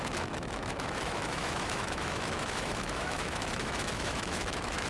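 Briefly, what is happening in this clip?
Strong wind blowing over the microphone: a loud, steady rush of noise with heavy low rumble.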